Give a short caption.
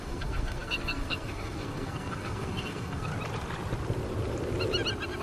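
Fulvous whistling ducks calling: short high-pitched whistled notes, some single and some in quick runs, repeated throughout.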